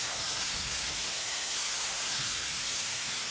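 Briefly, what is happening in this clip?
Heavy thunderstorm: hard rain falling steadily, with low rumbles of thunder.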